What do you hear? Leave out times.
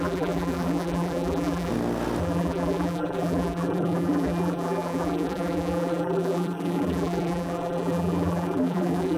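Lockheed Super Constellation's Wright R-3350 piston radial engines running with spinning propellers, heard from inside the cabin: a loud, steady drone.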